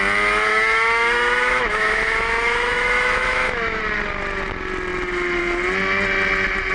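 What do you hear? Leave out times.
Race motorcycle engine at track speed, heard from a camera mounted on the bike, with wind rushing over the microphone.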